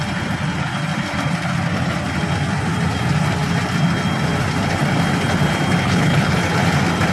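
Small motorcycle engine running as the bike, laden with sacks of harvested rice grain, rides up the path, its steady drone growing gradually louder as it approaches.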